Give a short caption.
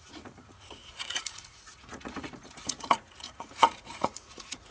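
Hand tools and metal engine parts being handled.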